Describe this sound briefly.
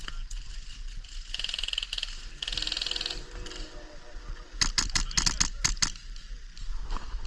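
Airsoft gunfire.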